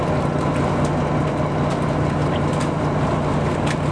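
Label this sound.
boat engine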